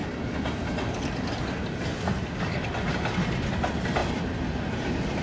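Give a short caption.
Freight train cars rolling past: a steady rumble of steel wheels on rail, with scattered clicks as the wheels cross rail joints.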